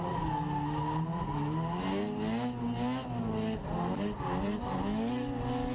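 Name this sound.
race car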